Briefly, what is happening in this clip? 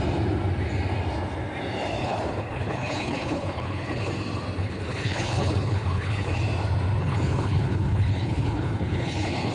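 Double-stack intermodal container train's well cars rolling past: a steady rumble of steel wheels on the rails, with clickety-clack over the rail joints and gentle swells and dips as the cars go by.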